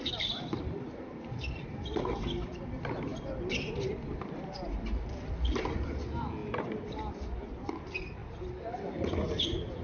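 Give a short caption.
Frontón a mano rally: the ball smacking repeatedly off players' bare hands, the wall and the concrete floor in sharp, irregularly spaced strikes, with voices in the background.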